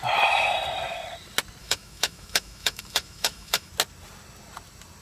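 Round tin of Timber Wolf dip being tapped to pack it: about nine sharp taps on the lid, roughly three a second, after a brief soft rustle.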